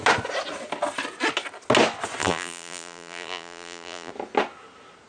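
Thick cardboard game boards being handled on a table: a few sharp knocks and scrapes with some rustling, the loudest knock about two seconds in.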